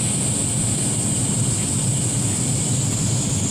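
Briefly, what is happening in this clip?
Steady, high-pitched drone of summer insects.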